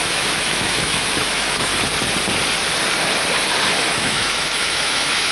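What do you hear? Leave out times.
South African Railways class 25 condensing steam locomotive running under way, heard from the cab: a steady rush with a high, even whine from its exhaust-steam turbines and no chuffing exhaust beat.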